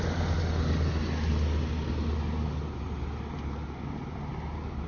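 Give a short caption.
Street traffic.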